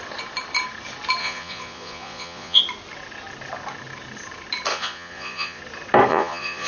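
A drinking glass set down on a wooden table with a sharp knock and a brief ring about six seconds in. Small clicks and clinks of eating and drinking come before it.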